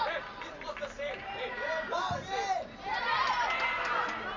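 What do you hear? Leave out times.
Shouted calls from players and coaches on a football pitch during play, with spectator chatter behind.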